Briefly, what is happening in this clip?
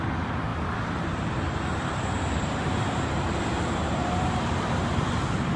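Steady vehicle noise: a continuous low rumble of engines and road traffic, even throughout with no sudden sounds.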